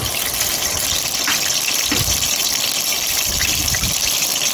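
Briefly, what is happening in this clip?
Whole spices sizzling in hot oil in a stainless-steel kadai.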